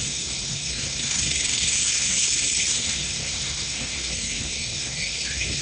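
Outdoor insect ambience: a steady high hiss, with a louder, rapidly pulsing insect buzz that swells for about a second and a half near the middle. A run of short rising bird chirps starts near the end.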